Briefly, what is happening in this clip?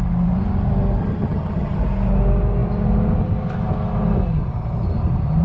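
A fishing boat's machinery running loudly.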